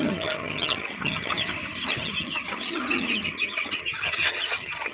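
Desi chickens clucking and calling, over a constant chatter of short high-pitched bird chirps.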